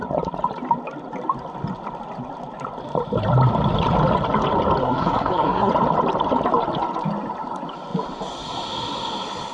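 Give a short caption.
Scuba diver breathing through a regulator underwater.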